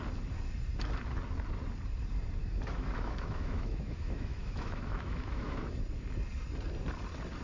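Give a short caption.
Mountain bike riding a dirt trail.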